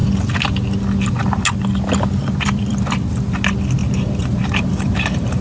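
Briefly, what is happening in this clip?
A person chewing a mouthful of soft roast beef and cheese slider with the mouth close to the microphone: irregular wet clicks and smacks, over a steady low hum.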